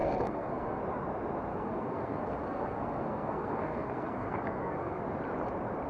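Shallow river water sloshing around a common snapping turtle as it is let go from the hands, briefly louder in the first half-second. Then a steady wash of moving water with wind on the microphone.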